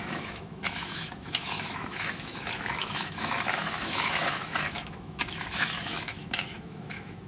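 Small caps being slid and shuffled across a tabletop by hand. A scraping rattle is broken by several sharp clicks as caps knock and are set down, and it stops shortly before the end.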